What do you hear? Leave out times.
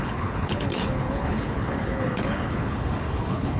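A few sharp metallic clicks and clinks of a hand wrench working on the air compressor of a small locomotive engine as it is tightened, over a steady low background rumble.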